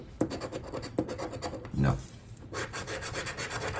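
A paper scratch-off lottery ticket being scratched with the edge of a large metal coin: quick rapid scraping strokes across the card's coating, with one short vocal sound about two seconds in.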